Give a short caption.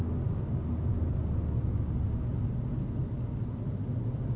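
Suzuki Swift Sport's 1.6-litre four-cylinder engine and road noise heard from inside the cabin while driving. A steady low rumble.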